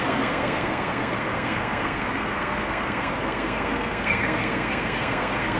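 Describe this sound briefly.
Underwater noise picked up by a diver's camera: a steady rush of water with many short, quick chirps.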